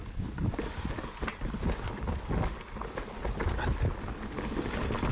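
Mountain bike riding down a dirt singletrack: wind buffeting the camera microphone over a low tyre rumble, with many irregular clicks and knocks from the bike rattling over roots and rocks.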